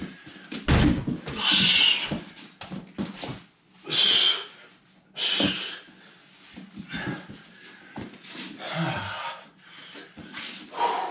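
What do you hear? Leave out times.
A grappler working out alone on foam floor mats.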